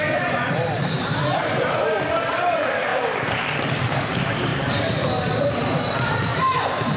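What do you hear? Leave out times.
Game sounds echoing in a large gym: a basketball dribbling on the hardwood floor, with many short, sharp sneaker squeaks and indistinct shouts from players and onlookers.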